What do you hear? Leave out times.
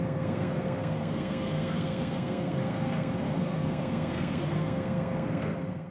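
Gas-fired forge running steadily, its burner noise joined by a constant hum, with a few light knocks.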